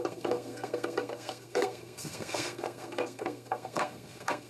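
Screwdriver working a screw into the back panel of a TEAC PD-H300C CD player's metal case: a string of irregular small metallic clicks and scrapes.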